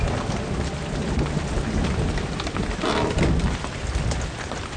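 Tools knocking and scraping at a metal safe over a low rumble, a dense run of short clicks and knocks with one louder hit about three and a half seconds in.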